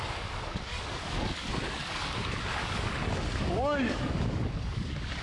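Wind buffeting the microphone over a steady rush and splash of water along a windsurf board under sail. A short high voiced whoop comes about three and a half seconds in.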